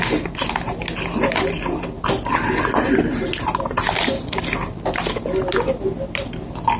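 Close-up eating sounds: an Oreo chocolate sandwich cookie being bitten and chewed with crunching, mixed with repeated crinkling of a foil-lined plastic cookie wrapper being handled.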